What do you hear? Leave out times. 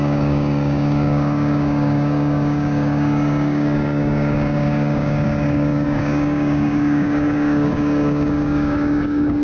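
Fishing boat's engine running under way.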